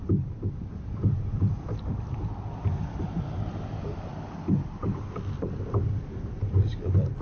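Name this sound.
kayak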